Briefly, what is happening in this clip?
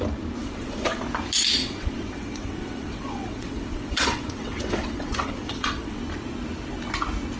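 A mostly quiet room broken by a few brief sharp clicks and rustles.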